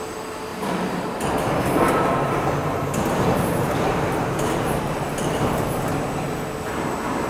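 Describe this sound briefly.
Heavy-gauge roll forming machine running as it forms 6 mm steel into a U channel.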